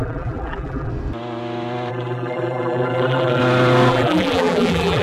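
Race boat's outboard engine running at speed. Its steady note starts abruptly about a second in, grows louder, then drops in pitch about three seconds later, around its loudest point, as if passing by.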